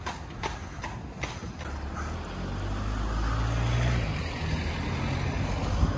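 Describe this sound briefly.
A horse's hooves clip-clopping on asphalt as a horse-drawn carriage passes close by.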